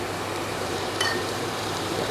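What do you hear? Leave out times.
Steady hiss of water boiling in a pot on a gas stove.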